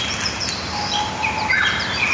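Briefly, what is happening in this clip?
Wild songbirds singing in a mixed chorus: rapid high chirps and trills with longer whistled notes and a few lower notes, coming in bursts with short lulls. Under them, a faint steady wash of small waves lapping on a pebble lakeshore.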